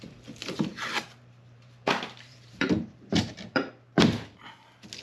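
Drywall being knocked and pried off a wall: about eight irregular knocks and thuds, the loudest about four seconds in.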